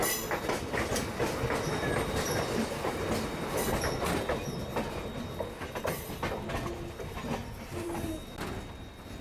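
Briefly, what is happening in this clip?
Indian Railways passenger coach running on the track, with the steady rumble of wheels on rail and irregular sharp clacks as the wheels cross rail joints and points.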